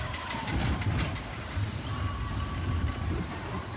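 A large vehicle's engine running with a low, uneven rumble.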